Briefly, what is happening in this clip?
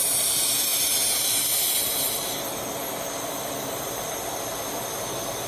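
Handheld laser welder at work.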